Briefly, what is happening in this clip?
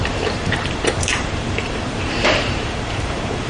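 Chewing a mouthful of spaghetti, with a fork clinking and scraping on the plate a few times.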